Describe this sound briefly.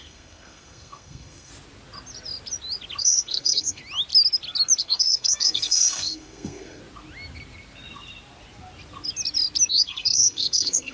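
Birds chirping.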